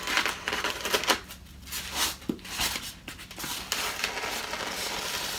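Scissors cutting through paper packaging with crinkling of the wrapping: a few sharp snips, then a steadier rustle of cutting in the last couple of seconds.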